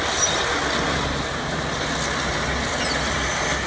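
Large crawler bulldozer's diesel engine running steadily as the machine pushes a load of loose dark material with its blade.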